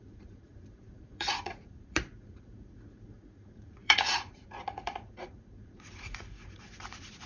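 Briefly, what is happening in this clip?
A metal spoon clinks and scrapes against a glass bowl while stirring a soy sauce mixture.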